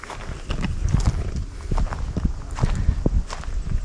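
Footsteps crunching on a dry dirt and leaf-litter path, irregular, over a steady low rumble of wind on the microphone.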